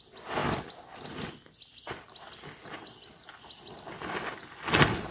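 Plastic tarpaulin rustling and swishing as it is pulled and shaken out, in a few bursts about half a second in and again, loudest, near the end. Rapid high chirping, about three short notes a second, runs underneath.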